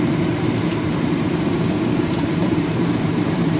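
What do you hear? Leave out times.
Steady low mechanical hum, with a few faint ticks.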